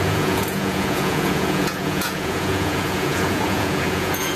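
Steady motor hum of an electric fan, with a hiss of moving air. A few light clinks of serving tongs against dishes come through it, the last near the end.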